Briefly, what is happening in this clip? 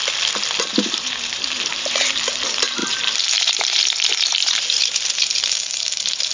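Potato and cauliflower pieces sizzling in hot mustard oil in a steel kadai as they are ladled out, with scattered clicks through the hiss.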